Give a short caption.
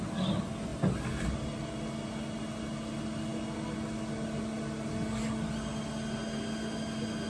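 Star Micronics SV-20 Swiss-type CNC lathe running: a steady hum under several motor whines that rise, hold and fall as the slides and tool blocks move, with a few sharp clunks along the way.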